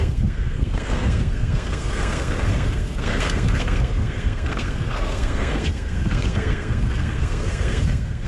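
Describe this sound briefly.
Wind rumbling on the action-camera microphone while a mountain bike descends a rough enduro trail at speed, with frequent knocks and rattles of the bike over the ground.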